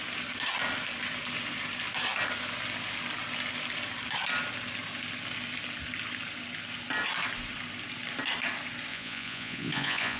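Butter, lemon juice and garlic sizzling faintly in a cast-iron skillet as salmon pan-sears. A metal spoon scoops the butter and pours it over the fish, making about six short spoon-and-splash sounds.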